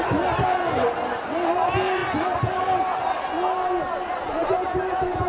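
A man's voice calling out in long, drawn-out phrases over a large outdoor crowd's steady chatter, with one sharp knock right at the start.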